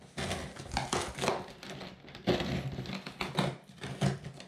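Knife slicing open a cardboard shipping box along its taped seam: a run of irregular scraping rips, with cardboard crinkling.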